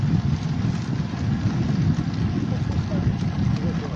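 Wind rumbling on the microphone of a camera on a moving bicycle, a steady low, fluttering noise, with road noise from riding over rough asphalt.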